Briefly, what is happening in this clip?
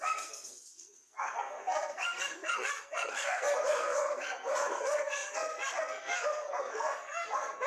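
A pack of dogs barking and yipping over one another almost without a break.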